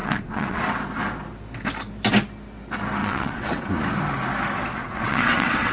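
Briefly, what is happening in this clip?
Toy trains pushed by hand along wooden railway track.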